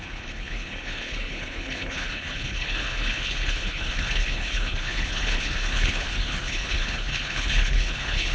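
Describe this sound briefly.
Wind rushing over the microphone of a moving Suzuki DR650, with the bike's single-cylinder engine running underneath.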